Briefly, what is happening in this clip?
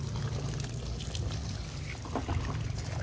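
Running water from a hose splashing and trickling over plastic toy dump trucks and onto wet tiles, with occasional light knocks of plastic as the trucks are handled.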